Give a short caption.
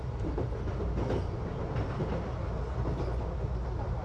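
Electric commuter train heard from inside the passenger car while running at speed: a steady low rumble of wheels on rails, with a few faint clicks from the track.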